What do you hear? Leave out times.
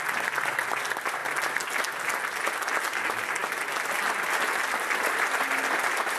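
Audience applauding: many people clapping, steady and sustained.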